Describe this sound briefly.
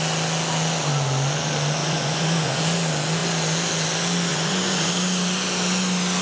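Ford 9600 super pro farm pulling tractor's turbocharged diesel running flat out under load, at a steady pitch.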